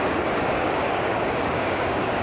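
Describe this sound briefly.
Ocean surf breaking and washing up the beach: a steady, even rush of waves.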